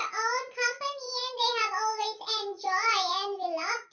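A high-pitched singing voice, childlike in pitch, holds long wavering notes in phrases with short breaks between them.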